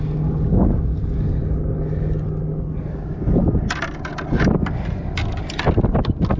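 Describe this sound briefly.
Steady wind and outdoor noise on the microphone on a boat.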